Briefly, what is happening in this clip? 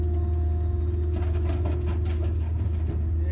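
Diesel engine of a mid-size Kobelco excavator running steadily under load, heard from inside the cab.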